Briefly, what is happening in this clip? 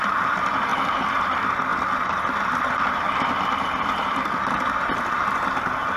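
Large-scale garden model train running along outdoor track, a steady hum from its motor and gearing with faint scattered clicks and rattle from the wheels on the rails.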